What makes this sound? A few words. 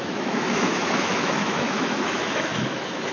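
ocean waves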